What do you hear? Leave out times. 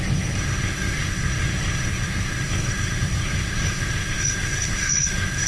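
Cruiser motorcycle engine running steadily at low speed, a constant low drone with no revving.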